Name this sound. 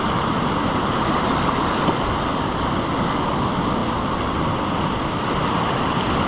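ocean surf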